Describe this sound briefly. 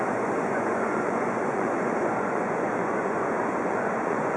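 Steady, even outdoor background noise at a railway station, a continuous rushing hiss with no distinct events.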